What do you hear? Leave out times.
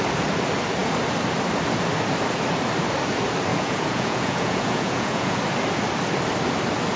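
Forest stream running over rocks and small cascades: a steady, even rush of water.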